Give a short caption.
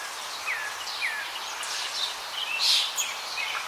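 Many small birds chirping and twittering over a steady outdoor hiss. The calls are short, quick notes, some falling in pitch, scattered irregularly and overlapping.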